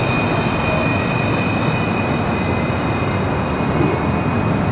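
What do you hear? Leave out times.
A Melbourne tram running on its rails.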